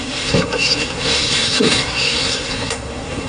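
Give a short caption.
Hobby servo gear motors on a small radio-controlled robot whining and grinding as it moves.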